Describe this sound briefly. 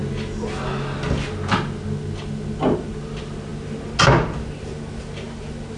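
Kitchen wall-cupboard door opened, with a few light knocks and clicks as things are handled inside.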